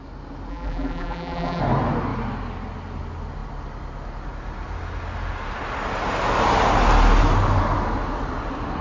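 Road traffic, with vehicles passing close by: an engine rumble that swells about one and a half seconds in and again, louder, about six and a half seconds in.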